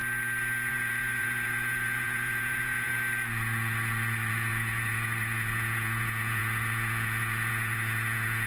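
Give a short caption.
Electric motor and spinning propeller of a Kyosho Stratus 2000 RC glider running under power with a steady high whine, heard from the nose-mounted camera.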